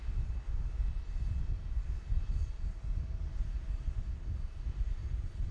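Boeing 777-300ER's GE90-115B jet engines on landing approach: a loud low rumble that rises and falls unevenly, with faint thin whining tones above it.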